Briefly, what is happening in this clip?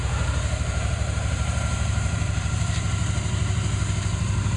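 Loaded coal train's freight cars rolling by: a steady, heavy rumble of steel wheels on rail.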